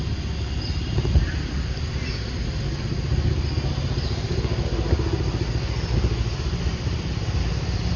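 A steady low rumble, like a motor running at a distance, with faint short high chirps now and then.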